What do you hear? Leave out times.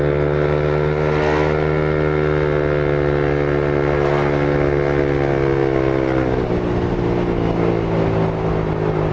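Single-cylinder engine of a Honda Vario/Click 125 scooter fitted with a BRT 63zz big-bore kit, running under throttle as the scooter gathers speed on the road.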